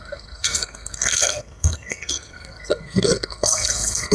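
Irregular rustling and crunching from rescue workers handling a wrapped body and a blanket on stony ground, with the loudest burst about one and a half seconds in.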